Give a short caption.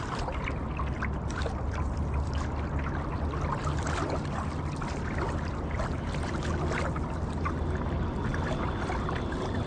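Water trickling and splashing around a stand-up paddle board as it is paddled, over a steady low hum that shifts in pitch.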